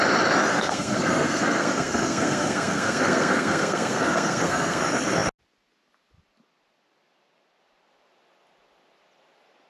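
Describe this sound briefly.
Filtered water trickling from a squeeze-bottle filter into a metal pot.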